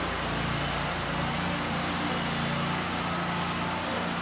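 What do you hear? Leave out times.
Terminator T2500 Pro ride-on floor scraper running steadily on its propane-fuelled engine, with its front blade scraping carpet and backing up off a concrete floor.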